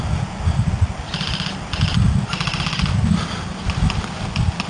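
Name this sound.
airsoft gun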